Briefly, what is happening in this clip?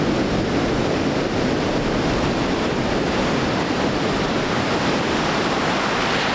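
Pacific Ocean surf breaking on a sandy beach and washing up the shore in foam: a loud, steady rush of water.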